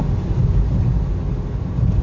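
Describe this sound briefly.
Steady low rumble of tyre, road and engine noise inside a car cruising on a wet motorway.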